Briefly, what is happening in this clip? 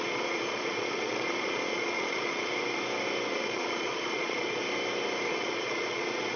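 Drill press running steadily with a steady hum and whine, its bit being fed down to drill a hole in a one-inch square metal bar.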